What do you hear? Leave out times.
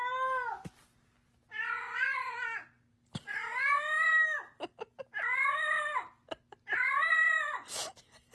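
Tabby cat meowing over and over.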